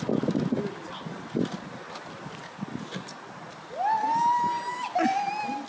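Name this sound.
human voice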